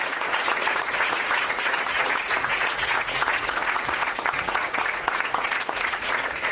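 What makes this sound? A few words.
audience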